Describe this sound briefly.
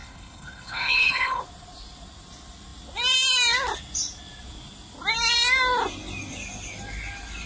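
Domestic cat meowing very loudly.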